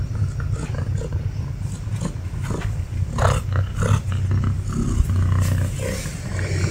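Domestic cat purring steadily and quietly close to the microphone, with soft rustles of fur and fabric as it is stroked and rubs against a bag.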